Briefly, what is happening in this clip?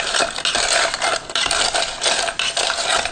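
Metal spoon stirring ice cubes and table salt inside a metal can: a dense clattering, scraping rattle of ice against metal.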